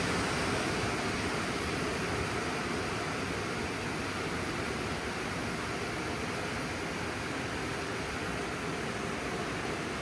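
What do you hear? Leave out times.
Car wash exit dryers: large electric blowers driving a steady rush of air over a vehicle as it passes beneath.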